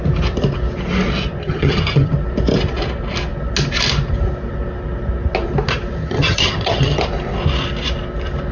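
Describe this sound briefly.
Irregular light clicks and knocks of small objects being handled on a wooden desk, over a faint steady room hum; a few sharper taps stand out.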